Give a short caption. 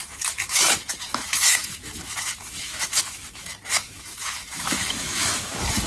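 Dry, papery outer scales of a double amaryllis bulb being peeled and torn off by hand: irregular crackling, rustling tears that come and go.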